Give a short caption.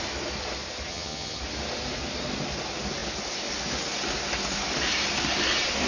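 Hornby Class 390 Pendolino model train running along the track: a steady whirring rumble of its motor and wheels on the rails, rising and falling a little in loudness.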